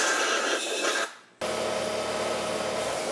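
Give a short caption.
Compressed-air blow gun hissing in two long blasts, blowing out the freshly brazed chainsaw muffler.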